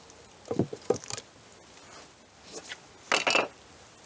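Folding knife digging and prying into a stack of pine 2x4 boards, with a few light wooden knocks about a second in and a louder cluster of wood scraping and clattering just after three seconds in as the boards are pulled apart.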